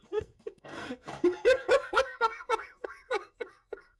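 A man and a young woman laughing hard together, in quick repeated bursts of laughter that thin out near the end.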